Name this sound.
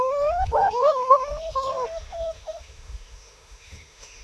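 chicken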